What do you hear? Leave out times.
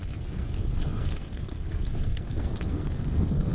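Mountain bike descending a rocky dirt trail at speed: a continuous rumble of tyres over stones and loose dirt, with frequent clicks and rattles from the bike jolting over the rough ground, and wind buffeting the microphone.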